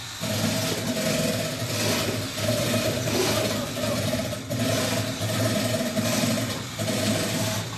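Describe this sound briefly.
Chain hoists rattling and ratcheting as their hand chains are pulled in repeated strokes, lifting a main-engine crankshaft.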